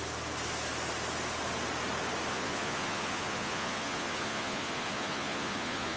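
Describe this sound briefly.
Tractor engine running steadily while its tipping trolley unloads crushed stone.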